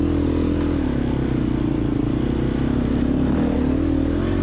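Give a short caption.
Husqvarna FE 350 single-cylinder four-stroke enduro bike running on a dirt trail, heard close from the bike itself, its engine pitch rising and falling as the throttle is worked over rough ground.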